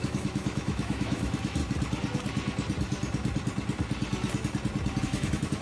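Small motorboat's engine running steadily, a fast, even putter of about eight or nine beats a second.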